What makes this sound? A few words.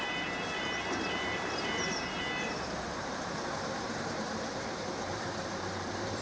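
level crossing alarm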